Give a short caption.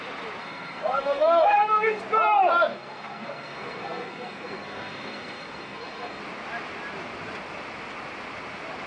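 Players and coaches shouting across an open football pitch.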